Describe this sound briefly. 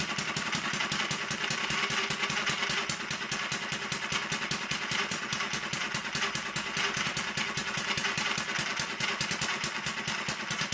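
Kerzel hit-and-miss model engine, a small spark-ignited petrol engine, running on its own just after starting, with a rapid, steady clatter of firing and valve gear. The engine is newly built and still running in, so its governor mechanism and gears are stiff and noisy.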